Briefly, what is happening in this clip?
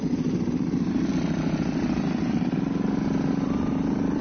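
Motorcycle engine running steadily under way, heard from the rider's position.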